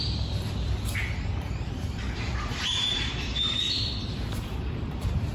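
A small bird chirping outdoors: a high whistled note at the start, and another call a little past the middle that steps up in pitch, over a steady low outdoor rumble.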